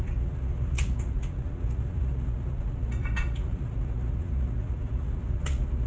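Eating seafood with the fingers: a few sharp clicks about a second in, a short crackle a little past the middle and one more click near the end, as crab legs and fried calamari are picked apart and chewed, over a steady low hum.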